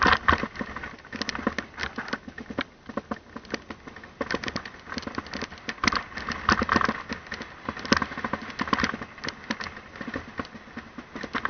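Mountain bike rolling down a loose gravel trail: tyres crunching over stones and the bike rattling over bumps, a dense run of irregular clicks and knocks that swells and eases.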